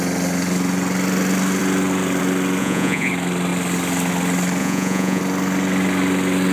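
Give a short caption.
Walk-behind gasoline lawn mower engine running steadily at cutting speed while the mower is pushed across grass, its pitch wavering only slightly.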